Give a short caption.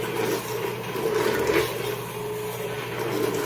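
Vitamix immersion blender running in a pot, pureeing thick roasted tomato soup.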